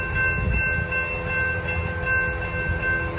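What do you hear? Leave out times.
Railroad grade-crossing warning bell ringing on and on with an even, repeating tone, over a steady low rumble.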